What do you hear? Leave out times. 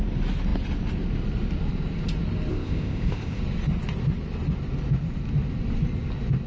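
Airliner cabin noise while the plane rolls on the ground after landing: a steady low rumble of engines and wheels with a humming tone.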